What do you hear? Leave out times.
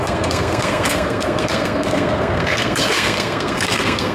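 Plastic chocolate-bar wrapper crinkling and rustling in the hands, in irregular short crackles over a steady background hum.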